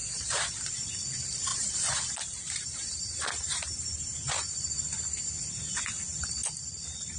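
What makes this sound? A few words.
footsteps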